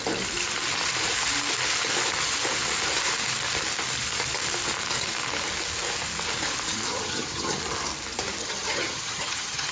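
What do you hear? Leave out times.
Chopped onions and tomatoes sizzling in hot oil in a steel kadhai, with a steel spatula stirring and scraping against the pan in scattered clicks.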